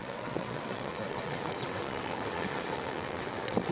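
CSX freight train rolling on the rails as it moves off down the line: a steady rolling noise with a few faint clicks.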